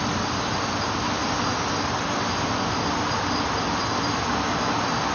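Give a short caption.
Garden crickets singing in chorus.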